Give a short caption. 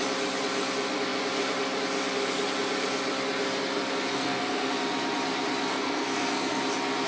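Portable pressure washer running steadily while its spray lance jets water onto a split AC indoor unit, a steady motor hum under a hiss of spray.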